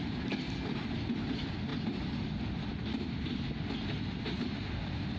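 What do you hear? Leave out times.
Loaded freight train of covered goods wagons rolling past at close range: a steady heavy rumble with a running clickety-clack of wheels over the rail joints.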